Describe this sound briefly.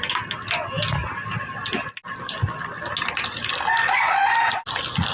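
Hot cooking oil in a wok crackling with many small sharp pops.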